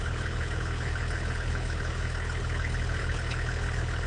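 Four-wheel-drive vehicle's engine idling steadily with a low, even rumble and no revving.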